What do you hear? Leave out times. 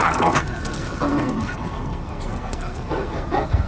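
Dogs panting hard while play-fighting, with quick, repeated breaths.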